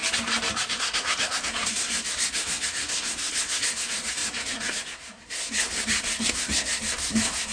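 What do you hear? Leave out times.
Sandpaper rubbed by hand over the metal body of an old paraffin can: faint, quick back-and-forth scratching strokes, broken by two brief pauses.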